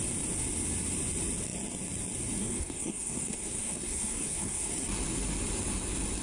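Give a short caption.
Handheld gas torch flame hissing steadily as it heats a pile of vermiculite.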